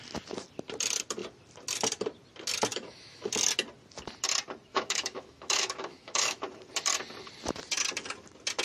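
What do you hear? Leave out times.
Hand socket ratchet clicking in repeated short runs, stroke after stroke, as 10 mm nuts and bolts are backed off, with brief pauses between runs.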